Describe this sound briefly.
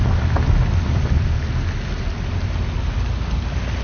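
Wind rushing and buffeting the microphone from a moving car, a loud, steady, rumbling roar with a few sharp clicks.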